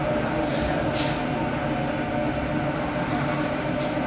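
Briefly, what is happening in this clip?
Steady machine hum and rumble.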